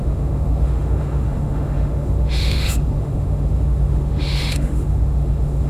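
Spinning reel being wound in against a hooked fish that bends the rod hard, with a steady low rumble underneath. Two short hissy bursts come, one about two seconds in and one about four seconds in.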